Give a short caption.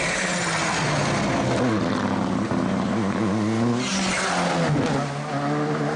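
Rally cars driven hard on a stage, one after another: engines revving high and dropping back through gear changes, over tyre and gravel noise. The sound changes abruptly a few times as one car gives way to the next.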